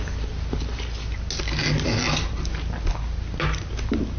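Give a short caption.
Close-up chewing and mouth sounds of a man eating, with light clicks of a metal fork and knife against a plastic TV-dinner tray.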